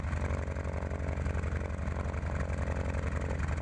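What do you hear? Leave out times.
North American T-28 Trojan's nine-cylinder radial engine idling on the ramp with a steady, even low throb.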